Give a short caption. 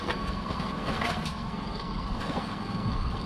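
Small fishing boat's engine idling steadily.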